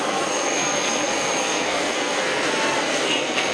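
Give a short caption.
Inside an R160B Siemens subway car in motion: a steady rumble of wheels on rail. A faint high squeal and a lower whine that creeps up in pitch sound through it.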